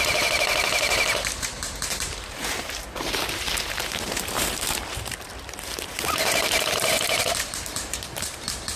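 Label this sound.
airsoft gun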